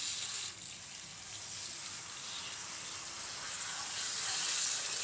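Water poured from a jug into a hot wok of fried onion, potato and spice masala, hissing and sizzling as it hits the pan. The hiss grows louder toward the end and cuts off suddenly.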